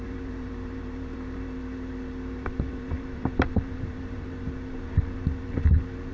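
A steady low hum with a handful of short clicks and knocks in the second half, the loudest near the end.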